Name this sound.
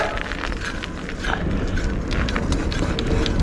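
wind noise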